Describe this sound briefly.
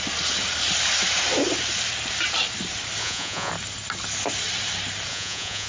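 Spiced gravy sizzling in a hot iron kadai as tamarind water goes in and is stirred, with a steady hiss.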